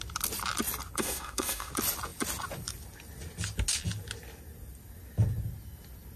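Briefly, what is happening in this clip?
A run of irregular sharp clicks and crackles with a few dull knocks.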